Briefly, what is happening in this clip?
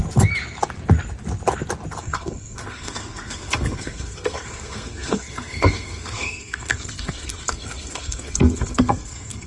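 Foxes feeding from stainless steel bowls on a wooden platform: scattered knocks and clinks of bowl, food and paws.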